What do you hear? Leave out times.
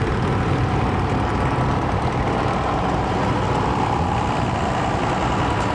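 Tractor engines running steadily on a pulling track.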